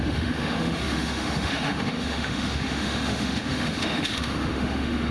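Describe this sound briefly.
Hitachi hydraulic excavator's diesel engine running under load as it swings and dumps a bucket of soil.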